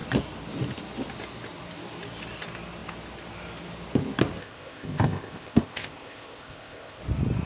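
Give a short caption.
Knocks, clicks and rattles of a portable FM radio's plastic case and circuit-board chassis being handled and lifted apart on a wooden bench. The handling noises come in clusters.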